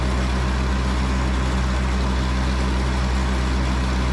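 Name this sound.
tractor engine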